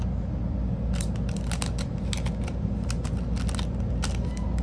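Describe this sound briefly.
Clear plastic bag crinkling and crackling in irregular bursts as handmade soap bars are slipped into it and the bag is folded closed. A steady low hum sits underneath.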